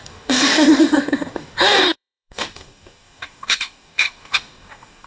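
A woman laughing, in a loud pulsing voice, for about two seconds. Then, after a short silence, a few light clinks of dishes and utensils.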